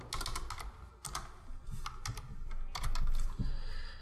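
Computer keyboard typing: irregular keystroke clicks in small clusters as a line of code is entered.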